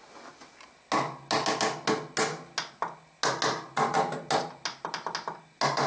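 Pioneer VSX-D2011 AV receiver clicking rapidly, about five clicks a second, in three bursts of about two seconds, each with a low mains buzz under it, as its power button is held. The receiver fails to power up, which the owner suspects is a power supply or power control board fault.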